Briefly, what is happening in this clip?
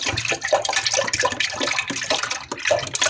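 Fresh milk pouring from a carton into a stainless steel pot, a continuous splashing stream into the milk already in the pot.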